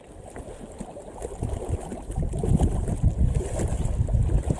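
Wind buffeting the microphone in uneven gusts, over small waves lapping at a rocky lakeshore.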